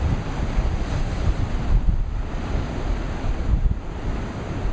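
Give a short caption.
Pacific surf surging and foaming through channels in dark shoreline rock, a steady rushing wash of breaking water, with wind buffeting the microphone.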